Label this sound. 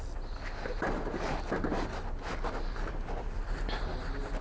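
spray can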